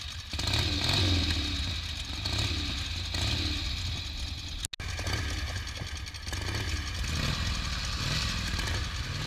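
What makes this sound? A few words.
motorcycle engine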